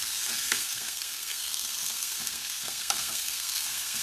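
Thin turkey escalopes sizzling as they fry in butter in a nonstick pan, with a fork turning them over. The fork clicks lightly against the pan about a second in and again near three seconds.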